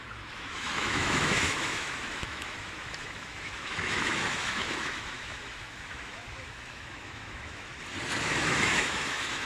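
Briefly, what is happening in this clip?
Seawater surging into a narrow gully between rocks and draining back, over a steady wash of surf.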